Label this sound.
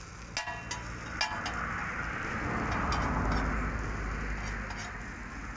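frying food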